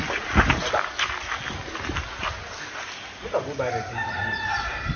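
A rooster crowing once, one long call that starts about three and a half seconds in and is still going at the end. Before it, a single sharp knock about half a second in.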